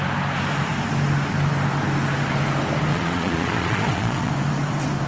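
Steady low hum and hiss of a running car.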